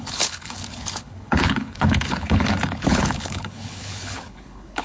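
Rolls of printed adhesive tape in plastic wrap being handled and a plastic basket of tape rolls moved: crinkling plastic and several dull knocks and thuds, the loudest between about one and a half and three seconds in.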